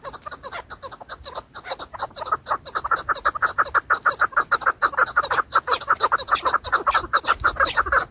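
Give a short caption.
Chukar partridge calling.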